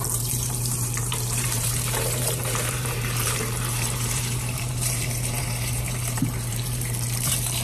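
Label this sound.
pouring liquid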